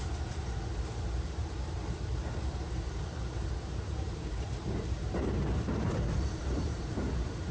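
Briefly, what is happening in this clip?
Saphir Odoriko E261-series electric train running, heard from inside the passenger car: a steady low rumble of wheels on rail.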